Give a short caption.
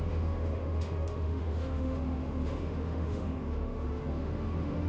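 Scania N230UD Enviro400 double-decker bus's five-cylinder diesel engine heard from inside the saloon, pulling away under load.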